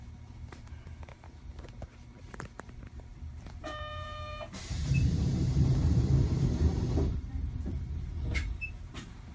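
Sapporo streetcar heard from on board: a steady low rumble with scattered clicks, a short buzzer tone about three and a half seconds in, then a loud hissing rumble for about two and a half seconds before the level drops back.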